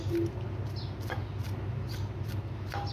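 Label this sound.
spice container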